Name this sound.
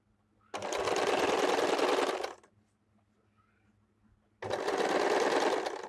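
sewing machine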